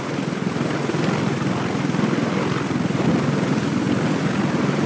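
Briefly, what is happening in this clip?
Heavy-lift CH-53-series helicopter's rotor and turbine noise, steady and heavy in the low range, as it flies in close.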